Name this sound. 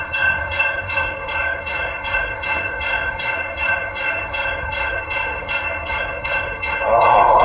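passenger train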